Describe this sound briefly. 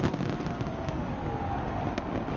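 Fireworks display.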